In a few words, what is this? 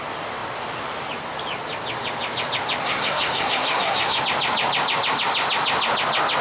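animal call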